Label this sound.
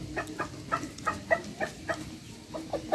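chicken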